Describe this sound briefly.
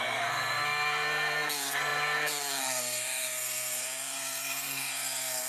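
Drillmaster 120-volt 2-inch benchtop cutoff saw switched on.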